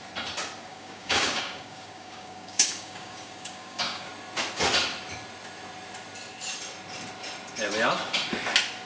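Rofin laser welding machine firing several separate pulses, each a short sharp snap, spaced one to two seconds apart, as it spot-welds a ring onto a titanium pendant under shielding gas. A steady faint machine hum runs underneath.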